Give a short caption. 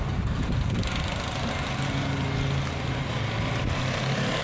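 1971 Yamaha XS1B 650 cc parallel-twin four-stroke motorcycle engine running as the bike is ridden around, its note rising and falling with throttle and distance.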